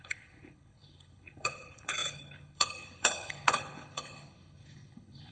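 Metal spoon clinking against ceramic dishes: a run of about six sharp clinks with a brief ring, between about one and a half and three and a half seconds in.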